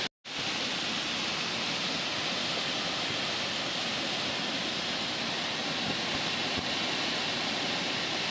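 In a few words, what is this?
river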